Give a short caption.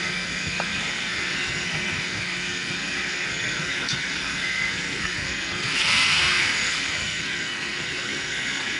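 Ratchet wrench clicking and metal clinking as the bolts on a pump's strainer cover are tightened.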